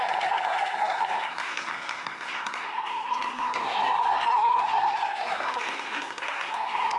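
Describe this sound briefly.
Sustained clapping by many hands, with voices calling out over it several times.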